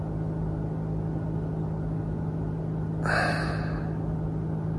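A person breathes out once, short and audible, about three seconds in, over a faint steady low hum.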